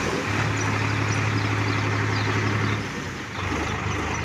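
Tractor engine running steadily while moving a trolley loaded with gravel, its low hum easing off about three seconds in.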